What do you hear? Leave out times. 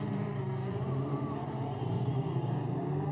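Several autocross race cars' engines running hard together, their overlapping tones rising and falling in pitch as the cars accelerate and lift off.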